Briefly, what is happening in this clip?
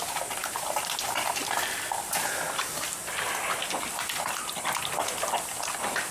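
A bear eating wet grain porridge from a trough, a run of irregular wet smacks and chewing clicks.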